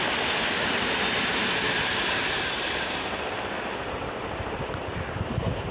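Mumbai suburban EMU local train running past on the rails, its wheel and carriage noise a steady rushing rattle that fades as the train draws away. A few low thumps come near the end.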